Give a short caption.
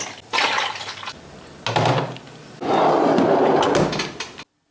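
A run of kitchen food-preparation sounds: sea snail shells clattering as they are tipped into an enamel pan.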